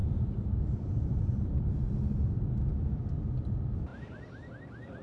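Steady low road and engine rumble inside a moving car's cabin. Near the end the rumble cuts off and a quieter, rapid rising chirp begins, repeating about four times a second.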